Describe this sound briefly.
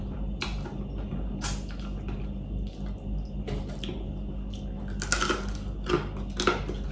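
Cooked blue crab being picked apart by hand and eaten.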